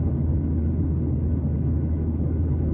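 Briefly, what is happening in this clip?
Cabin noise of a Boeing 737 MAX 8 climbing after takeoff. Its CFM LEAP-1B turbofans run steadily at climb power, heard as a low, even rumble and rush of air with a faint steady high hum over it.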